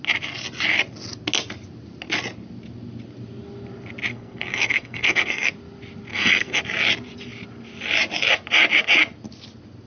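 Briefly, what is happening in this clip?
Pencil scratching across paper in bursts of long sweeping strokes, drawing large curves, with short pauses between the strokes.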